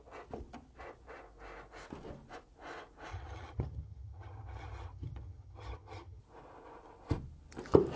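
Scoring tool scratching along the cut line of a clear polycarbonate RC truck body in short, faint repeated strokes. Near the end comes a much louder crackling rustle with low thumps as the thin plastic shell is handled and flexed.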